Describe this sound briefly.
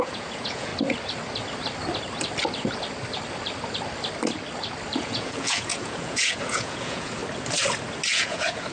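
Stones knocking and scraping as they are set into a rock wall, over a steady trickle of stream water.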